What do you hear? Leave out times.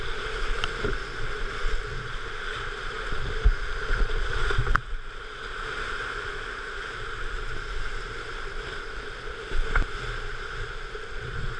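Fast whitewater rushing around a kayak.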